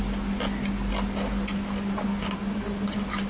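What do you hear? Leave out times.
Close-miked chewing of spicy long-bean salad with pickled field crab: wet mouth sounds broken by many small sharp crunches. A steady low hum runs underneath.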